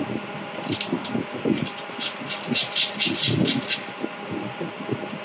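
Footswitch cable's round metal screw-lock connector being pushed into its panel socket and its collar turned tight: a run of small metallic clicks and scratches, densest from about one and a half to three and a half seconds in, over a faint steady hum.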